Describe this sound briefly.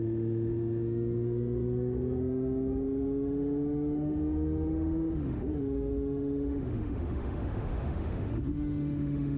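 Kawasaki Z900's inline-four engine heard from the rider's seat at speed, over wind rush. The revs climb, dip sharply at a gear change, fall off.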